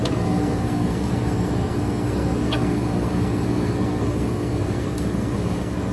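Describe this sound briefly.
Split-type air conditioner outdoor unit, compressor and condenser fan running with a steady hum while refrigerant is charged into a system that was low on refrigerant from a small leak.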